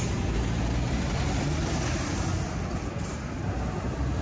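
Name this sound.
truck engine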